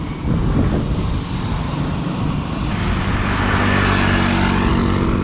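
Wind and road noise on a bicycle-mounted action camera while riding along a road. A motor vehicle's engine hum builds in the second half.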